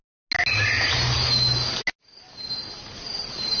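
Forest ambience with insects chirring in a steady high-pitched tone, over a low rumble on the microphone. The sound cuts to dead silence briefly near the start and again about halfway through, and after the second cut only the quieter insect chirring remains.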